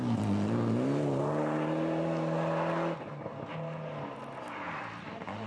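Rally car engine revving hard as the car passes at speed: the pitch dips and climbs through gear changes, holds high, then drops sharply a little after two and a half seconds in as the driver lifts off, leaving a quieter engine note as the car pulls away.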